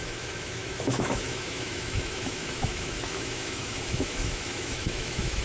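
Soft thumps and light knocks every second or so as kittens paw at and tumble against a cardboard box, over a steady background hiss.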